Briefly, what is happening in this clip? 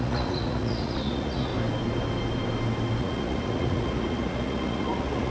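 Steady low machinery hum with an even background noise, as from a running escalator and a train standing at the platform.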